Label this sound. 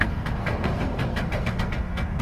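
wok spatula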